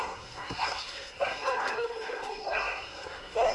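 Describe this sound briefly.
Several small dogs barking in rough play, with many short calls scattered through the whole stretch.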